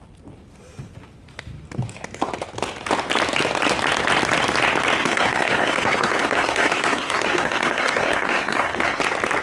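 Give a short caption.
Audience applauding.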